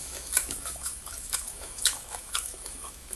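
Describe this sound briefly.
Close-up eating sounds of a person chewing a mouthful of rice and fish eaten by hand, with irregular sharp wet mouth clicks and smacks.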